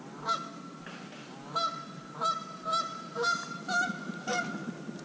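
A goose honking over and over, about eight or nine harsh squawking calls spaced roughly half a second apart, beginning about half a second in.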